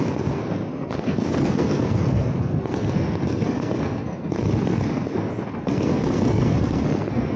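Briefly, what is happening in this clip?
Fireworks display with many shells bursting at once: a dense, unbroken barrage of bangs and crackle.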